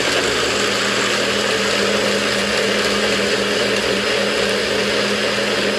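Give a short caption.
Personal bullet-style blender, run by pressing down on its cup, blending ice cubes with milk and strawberries.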